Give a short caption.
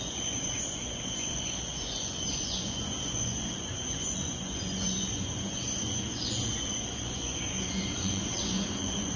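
Steady high-pitched drone of insects.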